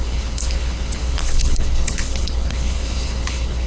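About a dozen light, irregular clicks, most of them bunched in the middle of the stretch, over a steady low hum.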